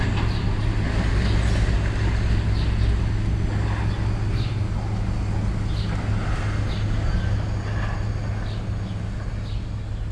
Grenzallee, Neukölln, Berlin - under bridge
under the bridge at Grenzallee, Neukölln. sounds from the nearby scrapyard, a ship is loaded with scrap metal.
(Sony PCM D50, DPA4060)
Deutschland, European Union, 30 May 2013, 15:10